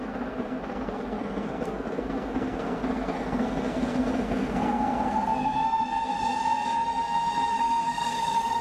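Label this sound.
steam locomotive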